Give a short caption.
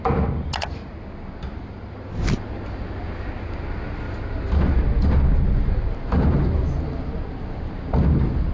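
Cleaver chopping fish into steaks on a wooden chopping block.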